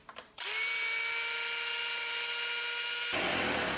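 Countertop blender switched on: its motor starts about half a second in and spins up to a steady high whine as it blends almond milk, protein powder and frozen raspberries. About three seconds in, the whine gives way to a louder, rougher churning.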